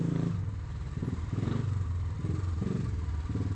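Royal Enfield Classic 350's single-cylinder engine running on the move, its low thumping exhaust note rising and falling a little.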